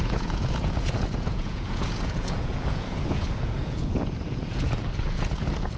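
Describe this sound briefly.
Heavy wind buffeting on the microphone from a downhill mountain bike moving at speed, with a constant clatter of quick knocks and rattles from the bike over rough trail.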